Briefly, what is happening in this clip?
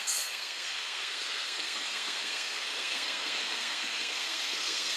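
Five-car KiHa 40-series diesel railcar set passing at close range, its wheels running over the rails.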